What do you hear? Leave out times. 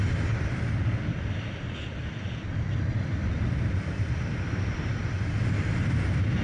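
Wind rushing over the microphone, with road and tyre noise, from a Volta BCN Sport electric motorcycle being ridden at speed. The rush swells and eases with the riding and drops off a little past the two-thirds mark.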